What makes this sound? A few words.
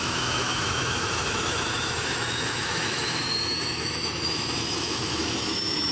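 turboprop engine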